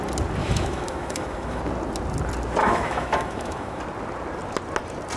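Low wind rumble on the microphone, a short vocal sound about three seconds in, and two sharp clicks in quick succession near the end.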